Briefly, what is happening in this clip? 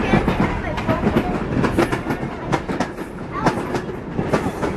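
A caboose rolling along the track: steady rumble of the wheels on the rails, with frequent irregular clicks and knocks.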